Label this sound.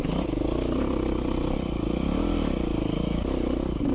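dirt bike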